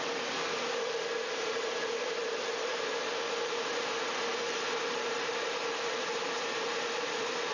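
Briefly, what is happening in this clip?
1959 RCA Model H SSB T-3 shortwave transmitter running after power-up, its cooling blowers making a big, steady noise: a loud even whir with a constant droning tone in it.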